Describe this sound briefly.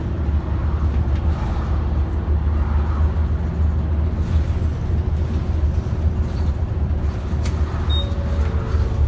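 Route bus cabin heard from the front while under way: the diesel engine runs with a steady low drone over road noise, with a few light clicks and rattles.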